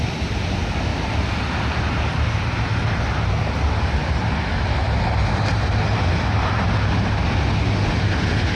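Gentle ocean surf washing on the shore, a steady wash without distinct wave breaks, with wind rumbling on the microphone.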